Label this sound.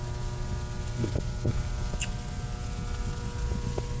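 electrical hum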